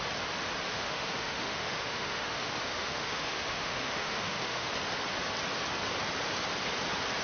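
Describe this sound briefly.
Steady rain, an even continuous hiss of falling rain.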